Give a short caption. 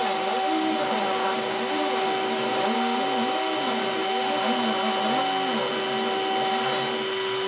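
Hobby C-Beam CNC router with a rotary-tool spindle cutting cardboard. The spindle motor gives a steady whine, while the machine's stepper motors sing in tones that glide up and down over and over as the bit traces curves.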